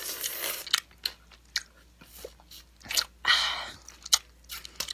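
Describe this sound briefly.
Close-miked mouth sounds of eating a juicy pickle: crunchy bites, wet chewing and slurping, with many sharp mouth clicks.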